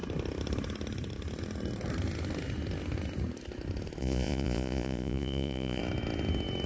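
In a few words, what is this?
model airplane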